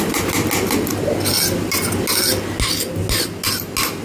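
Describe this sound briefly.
Eggs and chopped vegetables being beaten with a steel spoon in a stainless steel bowl.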